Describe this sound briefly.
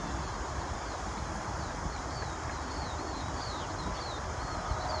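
Wind on the microphone, with a small bird's short high chirps repeating throughout.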